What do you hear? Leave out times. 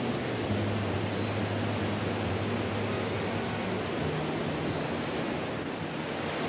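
Whitewater mountain stream rushing over rocks close by: a steady, unbroken rush of water.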